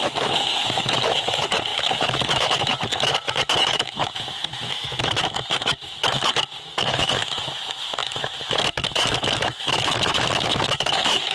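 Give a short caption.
Gutter vacuum sucking moss and debris out of a roof gutter through a carbon-fibre pole: a steady high-pitched rush of air at the nozzle, with constant crackling and rattling as debris is drawn up the tube.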